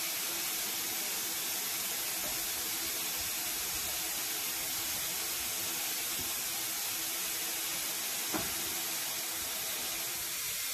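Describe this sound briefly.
Steam hissing steadily from standing steam locomotive 23 1097.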